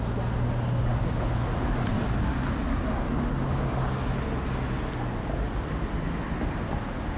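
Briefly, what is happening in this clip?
City street traffic.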